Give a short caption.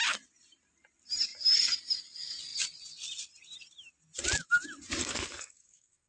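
Leafy plant stems being handled and brushed, giving scattered soft clicks and short rustles.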